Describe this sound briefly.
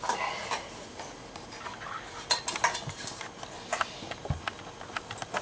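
Aluminum frying pan being bent and rolled up by hand.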